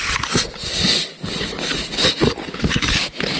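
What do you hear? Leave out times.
Footsteps through wet fallen leaves and sticks on the forest floor: irregular crunching and rustling, with a few sharp snaps or clicks.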